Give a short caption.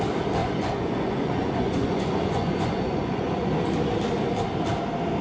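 R188 subway train running past a station platform without stopping: a steady loud rumble and clatter of wheels on rail, with a faint whine that slowly slides in pitch.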